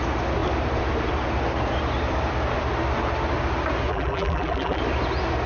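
Natural gas compressor station blowdown heard from a little over two miles away: a steady rushing noise of gas venting from the station's pipework, which sounds like a jet fighter tearing through the sky or a power washer used very close up.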